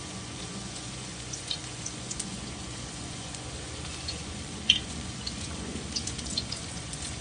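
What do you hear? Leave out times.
Beer-battered mushroom slices frying in hot oil in a cast iron skillet.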